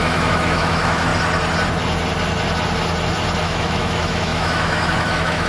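John Deere 6130M tractor engine running steadily at raised throttle, driving the rear snowblower through the PTO with the blower spinning empty.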